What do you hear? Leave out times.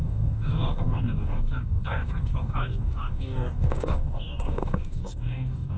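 Cabin sound of a Honda Civic Type R's 2.0-litre four-cylinder K20 engine under hard acceleration.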